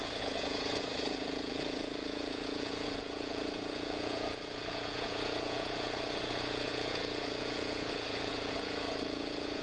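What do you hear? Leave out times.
Vehicle engine running while driving along a rough dirt road. The engine note fades back and picks up again several times as the throttle changes.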